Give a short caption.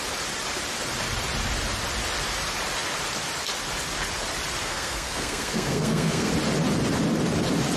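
Heavy rain falling steadily, with two long rolls of thunder.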